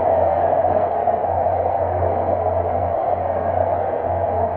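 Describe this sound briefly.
Steady drone and low hum of a man-rated human centrifuge spinning at 4 G, heard from inside its gondola, with a few faint clicks.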